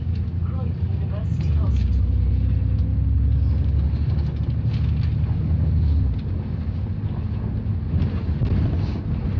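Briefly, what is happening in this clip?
Double-decker bus running, heard from inside on the upper deck: a steady low engine and road rumble whose pitch rises and falls as the bus speeds up and slows, with knocks and rattles from the bodywork.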